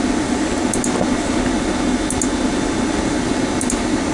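Computer mouse button clicks: three sharp double clicks, each a press and release, about a second and a half apart, over steady background hiss.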